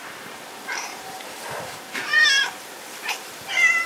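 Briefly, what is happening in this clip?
Domestic cats meowing to be fed.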